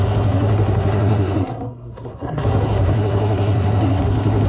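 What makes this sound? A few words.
sewing machine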